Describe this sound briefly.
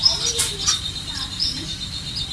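Baby bird's high begging chirps and tweets as it is hand-fed.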